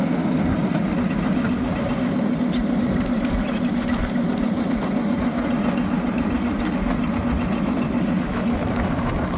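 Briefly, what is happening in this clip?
Small engine of a motorized railcart running steadily while the cart rolls along the rails.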